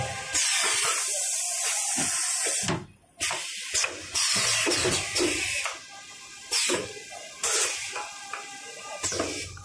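Tissue paper converting machinery running, with a steady whine underneath and repeated loud bursts of hissing air at irregular intervals.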